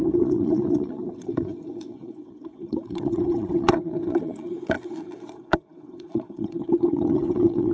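Underwater recording of a scuba diver's exhaled regulator bubbles gurgling, heaviest at the start and again near the end, with a few sharp clicks in between.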